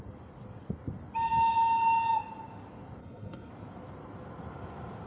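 VL80k electric locomotive sounding one high-pitched horn blast of about a second, starting a second in, over the low rumble of its approaching freight train.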